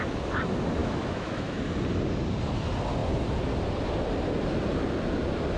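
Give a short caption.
Surf: small waves breaking and washing up a sandy beach, a steady rush of water.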